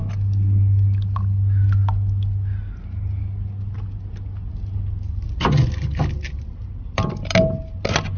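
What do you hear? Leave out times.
Metal tongs clinking and tapping against the rim of a stainless steel saucepan as chicken pieces are dipped in barbecue sauce.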